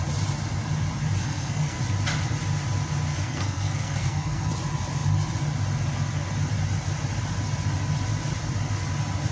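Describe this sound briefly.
A steady low machine hum with a thin steady high tone running through it, unchanging throughout, with a few faint ticks.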